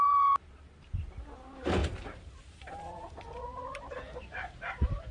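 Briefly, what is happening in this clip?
Young chickens, five-week-old Leghorn chicks, calling and clucking while feeding, with squeaky rising calls and several longer held calls. There are also a couple of sharp knocks.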